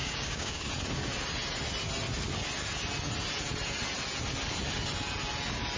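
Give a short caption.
Handheld angle grinder's cutting disc grinding through the metal skin of a polystyrene cool room panel, a harsh steady grind.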